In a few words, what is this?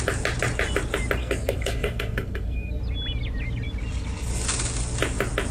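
tapping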